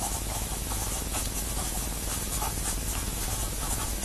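Pen writing a word on squared paper: faint, quick scratching strokes of the tip on the paper.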